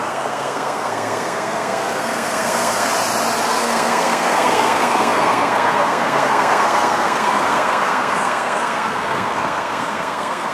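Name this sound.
road traffic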